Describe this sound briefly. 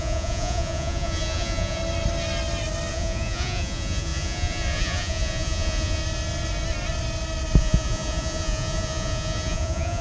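Parrot Mambo minidrone's propellers whining steadily, the pitch dipping and rising slightly as it manoeuvres.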